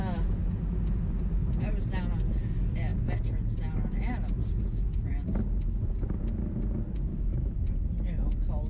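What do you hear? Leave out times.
Steady low rumble of a car's engine and tyres heard from inside the cabin while driving, with voices talking over it now and then.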